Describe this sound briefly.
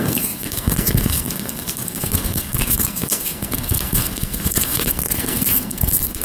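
ASMR hand sounds close to the microphone: palms and fingers rubbing and fluttering, making a dense, irregular stream of crackly rustles and small clicks.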